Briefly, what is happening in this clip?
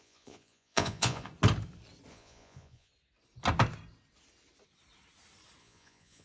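Angle grinder cutting through the weld of a steel bracket clamped in a vise.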